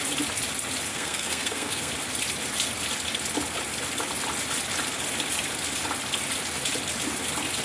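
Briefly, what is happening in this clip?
Steady rain falling: a constant hiss of water with many small drop hits, unchanging throughout.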